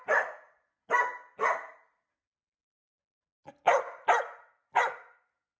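Welsh corgi barking in sharp, short barks: about four, a pause of about a second and a half, then about four more.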